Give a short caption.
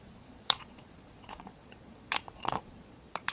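Scattered light clicks and taps at irregular intervals.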